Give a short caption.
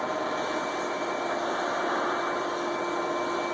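Reifenhäuser raffia tape extrusion line running, drawing and winding blue plastic tape.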